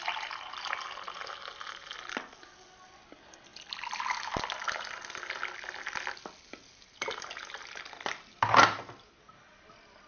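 Coffee being poured into ceramic mugs: a splashing pour for about two and a half seconds, a second pour from about three and a half seconds in, and a short third pour. A brief, louder bump comes near the end.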